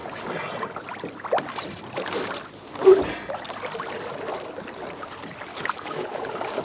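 Choppy lake water lapping and slapping against a boat, with irregular splashes and knocks. The loudest knock comes a little before the middle.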